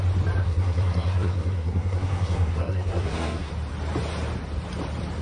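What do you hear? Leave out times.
A small passenger boat's engine drones steadily underway, with water rushing along the hull and wind on the microphone.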